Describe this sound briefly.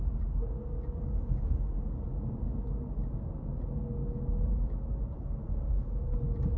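Car driving at road speed, heard from inside the cabin: a steady low rumble of engine and tyre noise.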